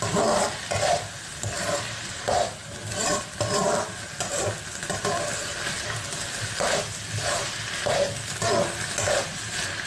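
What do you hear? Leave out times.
A metal spatula stirring and scraping rice around a wok, with many short scrapes and knocks over a steady sizzle as the added sugar melts and gives off water.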